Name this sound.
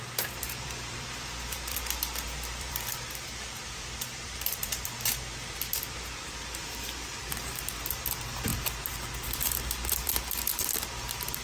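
plastic packaging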